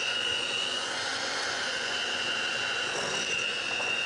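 Electric hand mixer creaming butter and sugar on low speed, its motor whine rising quickly at the very start and then running steadily.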